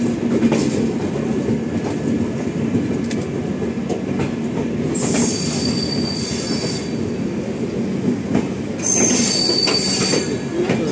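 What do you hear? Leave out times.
Two passenger trains rolling side by side at low speed: a steady rumble and rattle of coaches, with wheels clicking over rail joints.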